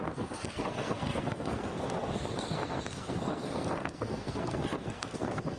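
Basketballs bouncing on a hard outdoor court in irregular knocks, over a constant background rush of noise.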